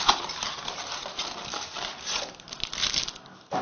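Foil trading-card pack wrappers crinkling irregularly as a stack of packs is handled and shuffled in the hands.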